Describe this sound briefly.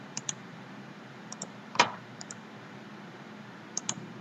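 Computer mouse buttons clicking, faint, in quick press-and-release pairs a few times over.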